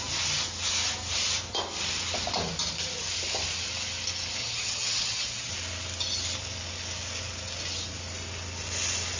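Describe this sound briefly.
Squid, baby octopus and prawns with peppers and onions sizzling as they are stir-fried in a hot wok.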